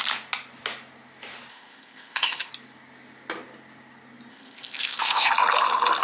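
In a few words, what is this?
plastic wrapper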